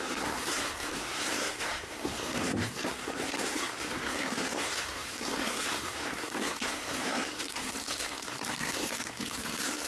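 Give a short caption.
Hands squeezing, stretching and folding a large lump of thick orange slime.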